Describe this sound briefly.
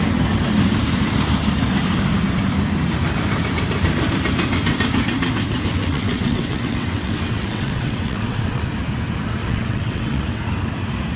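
Freight train passing at close range, led by an EMD SD60 diesel locomotive.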